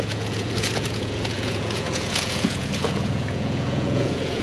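Leaves, branches and dry palm fronds rustling and crackling as someone pushes through brush, over a steady low machine hum. A sharp loud crack comes right at the end.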